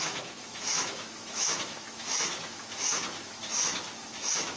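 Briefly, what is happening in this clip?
XMQ 720 automatic flatbed die-cutting machine running.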